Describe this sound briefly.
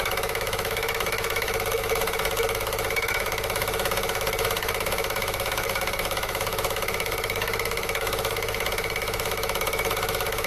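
A machine running steadily.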